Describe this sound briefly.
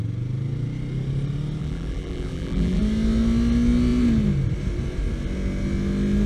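Yamaha R3's parallel-twin engine accelerating on the road.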